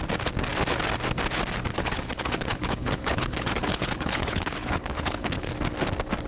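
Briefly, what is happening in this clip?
Wind rushing over the microphone of a motorcycle cruising at highway speed, with the engine's steady drone underneath.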